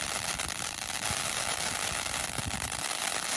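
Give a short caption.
Waikiki Lights 500g firework fountain burning, spraying sparks with a continuous hissing crackle.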